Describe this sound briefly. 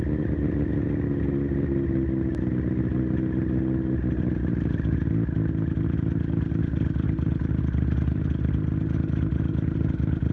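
Nissan Skyline GT-R R32's RB26DETT twin-turbo straight-six heard at the exhaust, idling steadily.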